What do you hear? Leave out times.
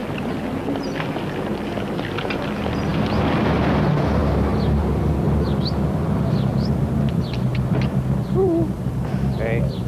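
Street sound: scattered footsteps and knocks.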